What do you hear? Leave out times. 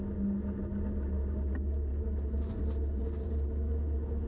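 Steady low rumble of wind on the microphone and road noise during a bicycle descent.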